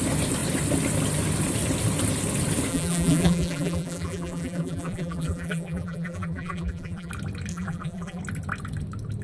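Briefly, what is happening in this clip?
Consul 16 kg top-load washing machine topping up its water level: a steady rush of water from the inlet valve pouring into the drum.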